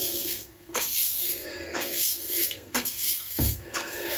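Double-edge safety razor with an Astra blade scraping through lathered stubble on a shaved head in short, faint strokes, about two a second.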